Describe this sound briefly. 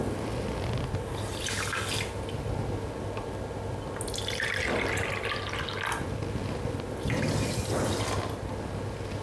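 Water poured from a measuring cup onto granulated sugar in a nonstick kadhai, splashing and trickling in three separate pours: the water for a sugar syrup.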